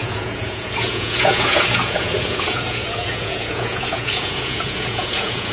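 Kitchen faucet running into a stainless steel sink as a cooking pot is rinsed out, the rinse water splashing and pouring from the pot onto the dishes below. A single knock sounds near the end.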